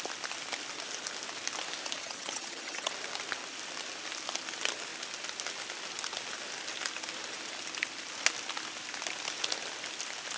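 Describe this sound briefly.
Light rain pattering.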